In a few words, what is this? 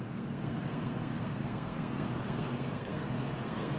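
ambient noise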